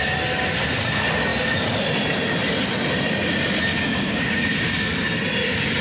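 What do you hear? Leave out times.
Cars of a mixed freight train rolling past close by, wheels clattering on the rails, with a steady high-pitched wheel squeal.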